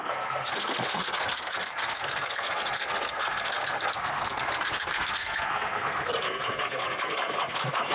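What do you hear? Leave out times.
Hand sanding of the crane's flaking painted steel pillar: fast rasping strokes of abrasive paper on metal, rubbing down the old paint before repainting.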